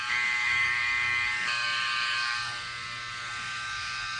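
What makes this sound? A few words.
hair clippers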